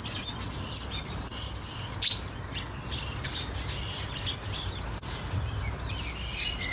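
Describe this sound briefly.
Many small aviary birds, finches and softbills, chirping and calling, with short high notes overlapping throughout.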